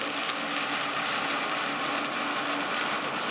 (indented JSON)
{
  "title": "Villard-sur-Doron, France - Fonte des neiges",
  "date": "2006-05-03 16:30:00",
  "description": "Chute d'eau de fonte des neiges sur une toiture en tôle d'acier, au restaurant du mont Bisanne.",
  "latitude": "45.75",
  "longitude": "6.51",
  "altitude": "1931",
  "timezone": "Europe/Paris"
}